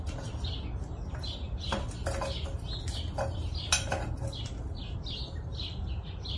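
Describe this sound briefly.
Light metal clinks and knocks of steel exhaust pipe pieces and the turbo being handled and test-fitted, a few sharper clinks standing out, over a steady low hum and continual high bird chirping.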